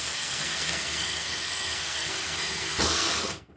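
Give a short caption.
Cordless drill with a hole saw cutting a hole through a shower wall panel.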